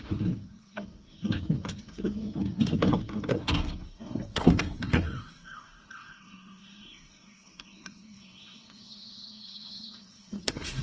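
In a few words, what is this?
kayak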